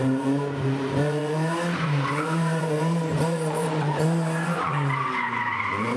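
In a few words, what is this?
rally car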